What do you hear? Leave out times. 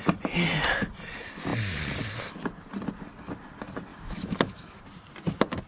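Plastic cowl panel of a Ford Windstar being handled and worked loose with hand tools: plastic scraping and rubbing, with scattered clicks and knocks.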